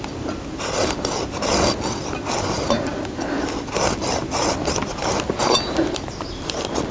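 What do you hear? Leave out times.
Folding hand saw working back and forth in short strokes, rasping an angled notch into a wet, freshly peeled stick; the wet wood makes the cut slow going. A few sharp clicks come among the strokes.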